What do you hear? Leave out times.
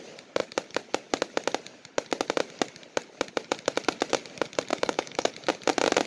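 Aerial fireworks bursting.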